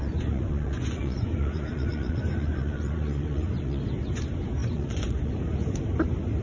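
Hens making faint, soft clucks and a drawn-out low call, with a few light clicks, over a steady low rumble.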